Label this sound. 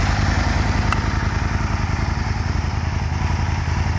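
motorcycle engine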